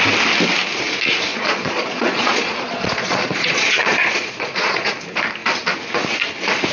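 Nuts being handled and set onto a tray, with many small sharp clicks and rattles of shells against each other and the tray, over a rustle of plastic bags. It cuts off suddenly near the end.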